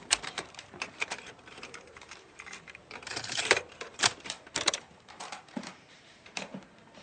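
Hands handling plastic CD and cassette cases around a portable stereo: a run of irregular light clicks and knocks with some rummaging, a few sharper clicks about halfway through.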